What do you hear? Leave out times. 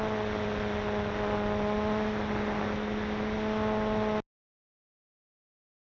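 Electric motor and propeller of an RC plane (ParkZone Stinson Reliant) whining steadily in flight, heard from on board with wind rushing over the microphone.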